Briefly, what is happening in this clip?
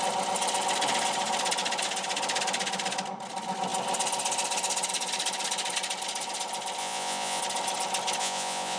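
Wood lathe running at about 475 RPM with a steady motor hum.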